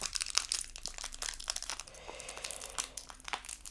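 Individual Hi-Chew candy wrapper crinkling and crackling as fingers twist and pick at it, struggling to open it. Quick, dense crackles that thin out after the middle.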